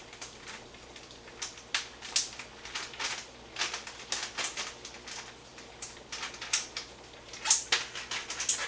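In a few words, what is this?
handling noise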